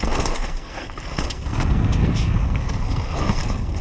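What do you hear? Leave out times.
Mountain bike rattling and clattering over a rocky dirt trail at speed.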